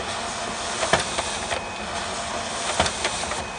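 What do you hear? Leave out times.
HP ScanJet Pro 4500 fn1's automatic document feeder pulling a stack of pages through one after another.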